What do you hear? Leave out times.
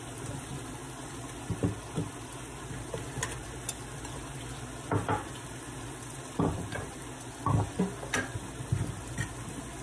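Chicken strips and bell peppers frying in a skillet on a gas stove: a steady sizzle with scattered sharp clicks and knocks.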